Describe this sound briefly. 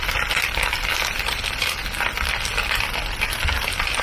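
Chicken skewers and onion sizzling in a frying pan over a small wood-burning camp stove. The hiss swells and fades.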